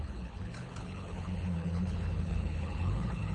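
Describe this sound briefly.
Lifted older-model Suzuki Jimny climbing a muddy, rutted trail, its engine revving up and down in low gear.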